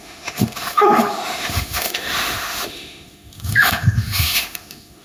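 A dog barks once about half a second in, then gives a short, higher yelp that falls in pitch about three and a half seconds in.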